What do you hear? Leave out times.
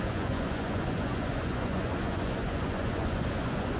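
Mountain river swollen by heavy rain, its water rushing loudly and steadily.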